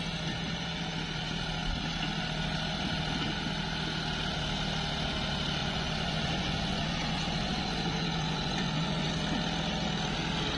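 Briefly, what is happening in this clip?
Diesel engines running steadily: a John Deere tractor hauling a soil-loaded trolley, with a Cat 320D excavator working nearby.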